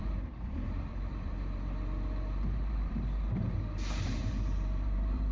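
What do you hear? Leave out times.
Iveco side-loader garbage truck's diesel engine running as it drives slowly up and turns.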